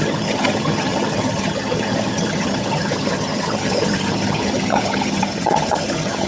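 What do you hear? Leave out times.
Pond water trickling steadily.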